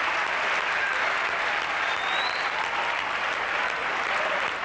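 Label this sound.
applause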